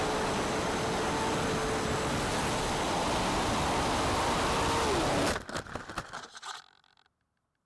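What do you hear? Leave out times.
Onboard the RC B-25 Mitchell model: loud wind rush over the airframe and the steady whine of its motors.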